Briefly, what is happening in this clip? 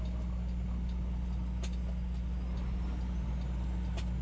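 Semi truck's diesel engine running with a steady low drone, heard from inside the cab along with road noise.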